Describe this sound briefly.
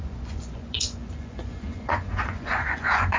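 Wooden chopsticks clicking and scraping against a black plastic sushi tray: a few faint clicks.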